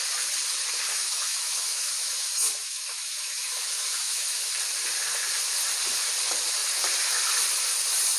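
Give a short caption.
Rohu fish pieces sizzling steadily as they fry in hot oil in a metal kadai. A few light clicks of the metal spatula against the pan come as the pieces are turned.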